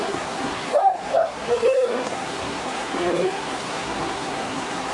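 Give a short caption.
Shallow rocky stream flowing steadily.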